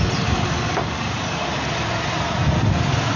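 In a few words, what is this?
engine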